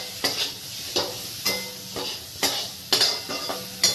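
Metal spatula scraping and knocking against a metal kadhai as sliced onions and chillies are stirred, with oil sizzling steadily underneath. The spatula strokes come irregularly, about every half second.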